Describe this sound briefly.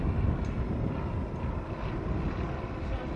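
Wind rumbling on the microphone, with the engine and propeller of a light single-engine plane running steadily and faintly.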